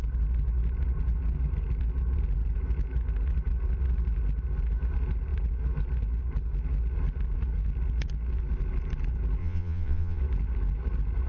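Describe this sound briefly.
Wind rushing over the microphone of a camera riding on a road bike during a fast downhill descent: a loud, steady low rumble with road noise underneath and a few light ticks.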